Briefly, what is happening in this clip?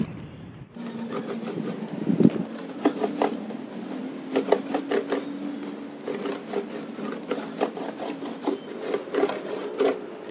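Paint roller spreading a thick cement-and-sand texture paint over a wooden speaker box. It makes many short sticky clicks and crackles as it rolls and is reloaded from the bucket.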